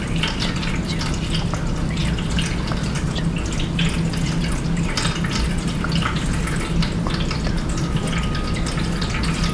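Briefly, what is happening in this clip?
Water dripping and splashing in an irregular patter over a steady low hum.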